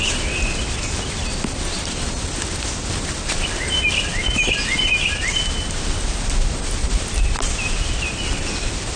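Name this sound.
cat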